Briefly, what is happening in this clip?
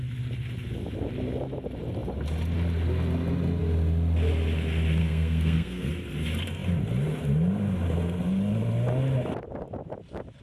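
Volvo P1800's four-cylinder engine running under load on a muddy track, its pitch rising and falling as it revs through the corner.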